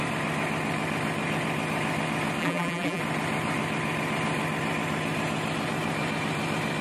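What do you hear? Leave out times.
Yanmar diesel generator engine running steadily at constant speed, a loud even drone.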